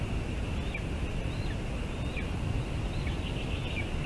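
Forest ambience with a steady high hiss, over which a bird gives short, quick chirping calls, starting about half a second in and coming faster near the end.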